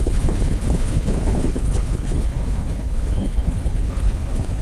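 A vehicle on the move, with heavy wind rumble on the microphone.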